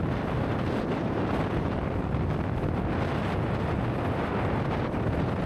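Strong gale wind, around force 7, buffeting the microphone: loud, deep, steady wind noise that swells slightly with the gusts.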